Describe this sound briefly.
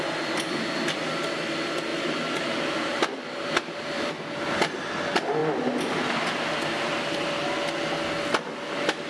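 Wuhao WH-533 automatic paper creasing machine running: a steady motor-and-roller hum, with repeated sharp clacks as sheets are fed through and creased.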